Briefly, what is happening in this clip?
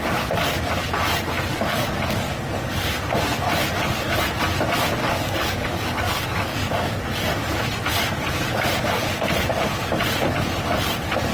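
A sewer inspection camera on its push cable being fed down a sewer line: continuous rubbing and scraping with many small clicks and knocks, and a few louder knocks.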